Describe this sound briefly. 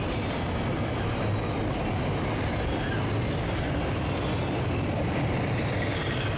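Double-stack container freight train rolling past: a steady rumble and clatter of its cars' wheels on the rails.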